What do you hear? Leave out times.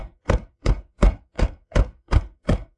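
Car door closing with a solid thunk.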